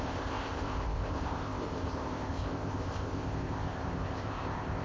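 Steady low rumble of city-centre ambience, with a brief low thump about a second in.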